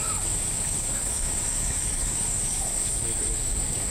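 Crickets trilling in one steady, unbroken high-pitched drone, over a low rumble.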